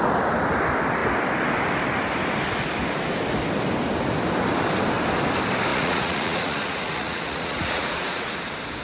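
Ocean surf breaking and washing up the beach, a rushing wash that swells at the start and eases toward the end, with wind buffeting the microphone.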